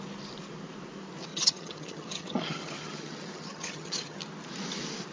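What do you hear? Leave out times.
Knife cutting a small bluegill into cut bait on a rock: scattered light clicks and scrapes of the blade on the fish and the stone.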